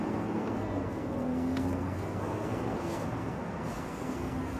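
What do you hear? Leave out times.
City street traffic: a steady rumble of cars passing, with no words spoken.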